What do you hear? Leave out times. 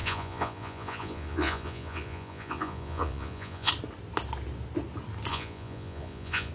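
Close-up chewing of spaghetti and a hamburger patty, with a metal fork and knife clicking and scraping against the plate. Clicks come irregularly throughout.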